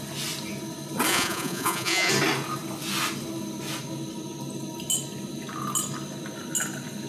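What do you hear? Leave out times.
Scattered clinks and knocks of dishes and cutlery being handled.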